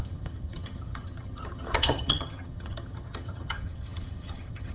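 Light metallic clicks and clinks of hands handling tools and wiring on a motorcycle frame, with a sharper cluster of clinks about two seconds in, over a faint steady hum.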